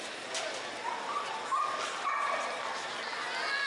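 A dog yipping: two short sharp yips a little under two seconds in, then a high call that falls in pitch near the end.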